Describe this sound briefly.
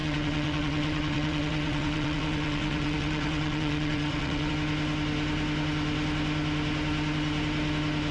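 Small inboard marine diesel engine catching on the starter and running steadily.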